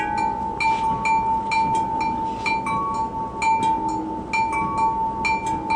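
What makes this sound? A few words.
glass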